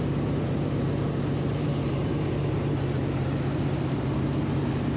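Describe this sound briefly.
Cabin noise of a 1967 de Havilland Beaver floatplane in cruise. Its Pratt & Whitney R-985 radial engine and propeller run steadily, giving an even roar with a constant low hum, heard from inside the cockpit.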